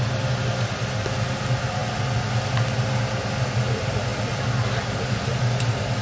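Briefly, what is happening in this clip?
A steady low engine hum, running at idle without change.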